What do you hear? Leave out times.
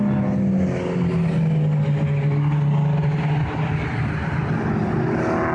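Classic Stock Hatch race cars, small-engined hatchbacks, running hard around the circuit, several engine notes overlapping.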